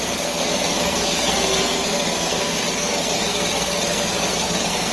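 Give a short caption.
Sawmill engine running steadily at constant speed.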